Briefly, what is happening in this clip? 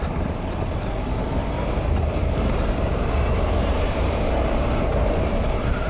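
Wind rushing over a motorcycle-mounted microphone, with the Honda NC 750X's parallel-twin engine, as the bike pulls away and builds to highway speed.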